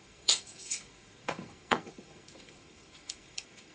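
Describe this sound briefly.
Small metal parts and hand tools clicking and rattling as the front axle of a large RC monster truck is assembled. The light clicks are irregular and busiest in the first two thirds.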